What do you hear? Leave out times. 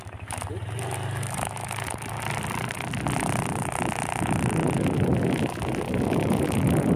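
Wind rushing over the microphone of a rider moving along a road, with vehicle and road noise underneath.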